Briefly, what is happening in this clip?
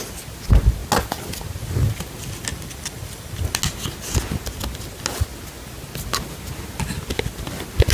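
Scattered plastic clicks and knocks as a Nokia 1100 is handled.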